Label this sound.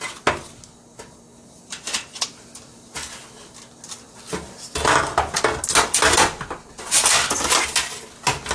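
cordless drill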